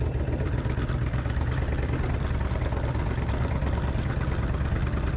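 Kawasaki Vulcan 1600's V-twin engine running steadily as the motorcycle is ridden, a constant low rumble.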